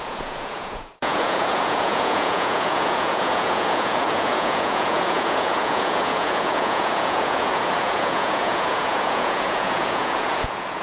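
Mountain stream rushing over rocks through a stretch of rapids, a steady loud rush of water that cuts in suddenly about half a second in. Near the end it drops to a quieter, gentler flow.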